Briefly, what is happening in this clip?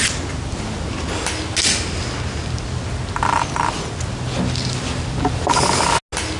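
Scissors cutting excess woven fiberglass cloth, a few short, soft snips and rustles spread apart, over a low steady hum.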